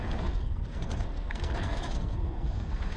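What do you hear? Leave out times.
Mountain bike ridden on a gravel and dirt trail, heard from a handlebar camera: the rear freehub ticking and the bike rattling over stones.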